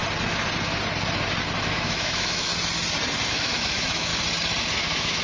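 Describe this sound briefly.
Homemade circular saw bench ripping a log lengthwise: the big blade cuts through the wood with a dense, steady hiss over the drone of its drive motor. The cutting noise changes a few times as the wood is pushed through and repositioned.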